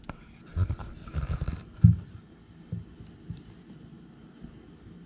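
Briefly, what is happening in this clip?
Kittens play-fighting on a fabric cushion: scuffling and rustling with scattered dull thumps.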